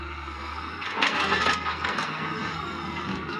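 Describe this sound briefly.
Doosan DX140 wheeled excavator's diesel engine and hydraulics working under load as the bucket digs a trench, the engine note shifting as the arm moves.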